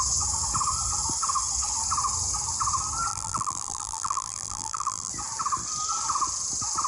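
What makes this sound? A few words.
insects and bird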